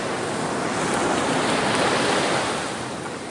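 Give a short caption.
Small waves breaking and washing up a sandy beach: two surges of surf.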